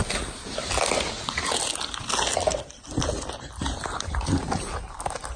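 A pit bull gnawing and crunching on a chew: irregular bites and crackles, with a short pause about two and a half seconds in.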